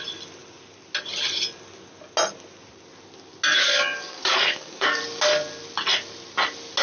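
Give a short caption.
Onions frying in a pan with a faint sizzle, with a few light knife taps on a wooden cutting board.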